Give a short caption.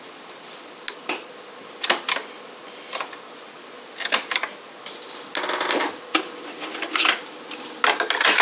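Panasonic RC-CW200L boombox cassette decks being handled: a string of irregular sharp plastic clicks and clunks as the cassette doors are opened and snapped shut, tapes loaded and buttons pressed.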